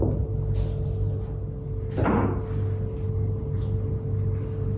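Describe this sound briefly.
Ceramic plant pots being set down on a table.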